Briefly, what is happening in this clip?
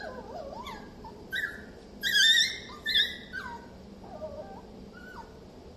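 Beagle puppy whining.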